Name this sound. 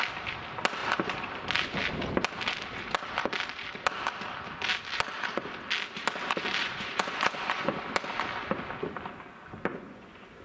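fireworks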